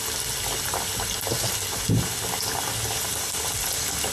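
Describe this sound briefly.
Flour-coated fish deep-frying in hot vegetable oil in a stainless steel saucepan: a steady sizzle with fine crackling that starts as the fish goes into the oil.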